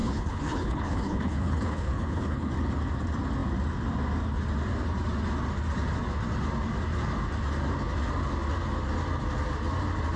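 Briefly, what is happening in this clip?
Several dirt super late model race cars' V8 engines idling together, a loud, steady low-pitched din.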